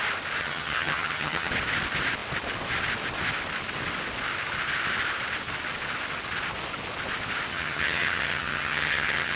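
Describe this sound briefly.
Steady rush of wind and road noise from a car driving at speed on an open highway.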